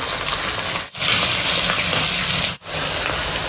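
Hot oil sizzling in a cooking pan as a tempering of nigella seed, dried chilli, onion, garlic and green chilli fries, with light clicks of stirring. The sizzle cuts off briefly twice.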